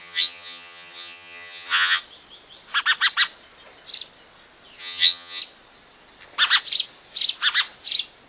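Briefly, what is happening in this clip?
House sparrow chirping.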